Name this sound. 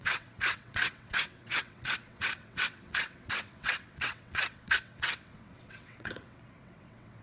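salt grinder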